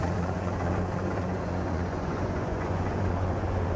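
Kubota rice combine harvester running close by during harvest: a steady low engine hum over the even clatter of its threshing machinery.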